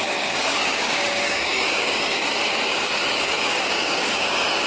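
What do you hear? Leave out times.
Shop vac running steadily, a constant rushing suction noise through its hose.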